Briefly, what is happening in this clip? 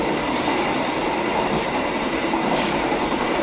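Passenger train (KA Wijayakusuma) running along the rails, heard from its rear end. A steady, loud rolling rumble of wheels on track is dotted with scattered sharp ticks.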